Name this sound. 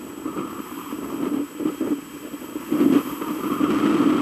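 wind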